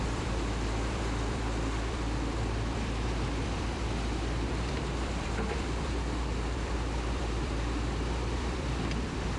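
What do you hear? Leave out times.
Excavator's diesel engine running steadily, a constant low hum under an even rushing noise.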